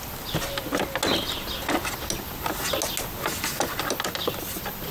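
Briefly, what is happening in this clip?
Hard plastic side panel of a Suzuki DL650 V-Strom clicking and knocking against the bodywork in irregular sharp taps as its hooks are worked into their slots.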